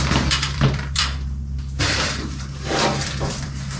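Hand truck loaded with a wood stove rolling over a concrete floor, with a rumble and a few short knocks from the load, over a steady low hum.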